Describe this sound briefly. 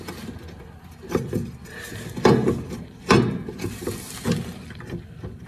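A lawn mower blade being handled and fitted back onto its spindle under the mower deck: irregular knocks and clicks of metal on metal, with rubbing and scraping in between.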